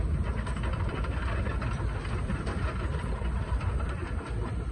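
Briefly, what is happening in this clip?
Heavy diesel earthmoving machinery running steadily under load, a dense continuous engine sound with a strong low rumble.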